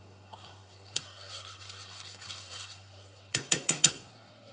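Metal spoon stirring cornstarch slurry in a ceramic cup, scraping against the inside, then four quick clinks of the spoon against the cup about three and a half seconds in.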